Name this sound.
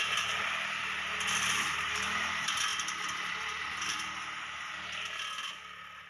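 brush cutter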